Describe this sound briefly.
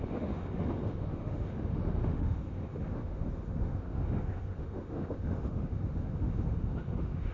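Wind buffeting the microphone, with the faint whine of a Dynam Gee Bee RC plane's electric motor flying overhead.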